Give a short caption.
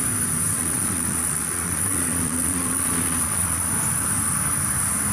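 Steady high-pitched drone of insects, with faint rustling now and then.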